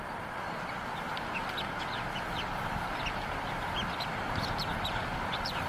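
Newly hatched bald eagle chick peeping: thin, high chirps about two a second, picking up from about one and a half seconds in, over a steady background hiss.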